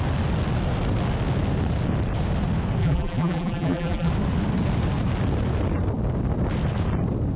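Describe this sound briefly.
Steady wind rumble on the microphone of a scooter riding at highway speed, with engine and tyre noise running underneath.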